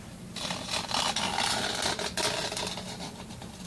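Fingernails scratching on a glitter-covered, egg-shaped Easter plaque, close to the microphone. The scratching starts about half a second in, with a few sharper clicks, and grows softer in the second half.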